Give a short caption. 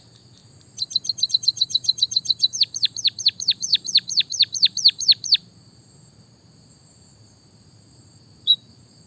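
White-headed munia chirping.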